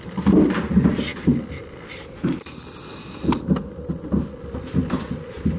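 A cat batting and pouncing on a piece of food on a hardwood floor: irregular soft knocks and scuffs of paws and the morsel on the wood, the loudest a little under half a second in.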